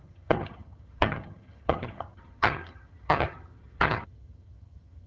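Heavy pounding on a wooden door: seven loud thuds, evenly spaced about two-thirds of a second apart, each dying away quickly, then they stop.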